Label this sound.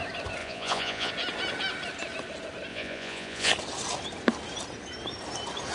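pruning shears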